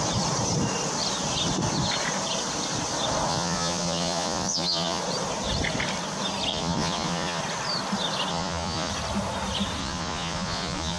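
Horses grazing close by: grass tearing and chewing, with scattered soft thuds of shifting hooves and faint short high chirps throughout. A brief sharp double sound stands out about four and a half seconds in.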